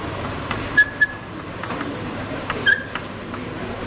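Chalk writing on a chalkboard: a few sharp taps with brief squeaks, about a second in and again near three seconds, over a steady low background hum.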